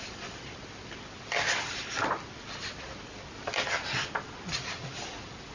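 Paper pages of a thick colouring book being turned by hand: two short rustling page turns about two seconds apart, each starting with a sharp flick, and a fainter rustle after them.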